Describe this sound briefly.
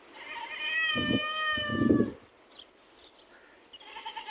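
A young camel bleating.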